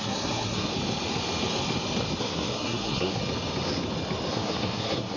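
Turbine-engined de Havilland Otter floatplane taxiing on the water close by: a steady, even roar of the engine and propeller.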